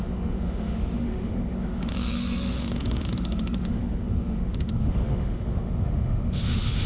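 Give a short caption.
A jetski engine running steadily at low revs under heavy wind buffeting on the microphone.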